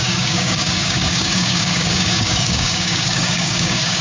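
Water rushing and splashing steadily into a bass boat's livewells from the fill and recirculation jets while both wells fill and recirculate at once, with a steady low hum underneath.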